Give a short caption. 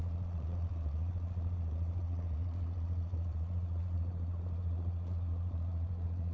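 Abra water taxi's inboard diesel engine running steadily under way, a loud, even low drone.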